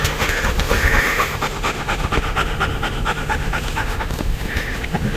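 Six-month-old Rottweiler puppy panting steadily with his mouth open, out of breath after short runs chasing a flirt pole lure.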